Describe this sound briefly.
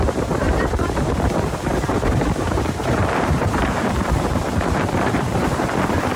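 Wind buffeting the microphone on a speedboat under way, a dense, loud rushing with irregular low gusts, over the boat's running noise on the water.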